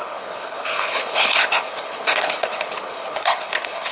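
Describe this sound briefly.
Rigid clear plastic clamshell packaging crackling and clicking as it is handled and a mouse is pried out of it.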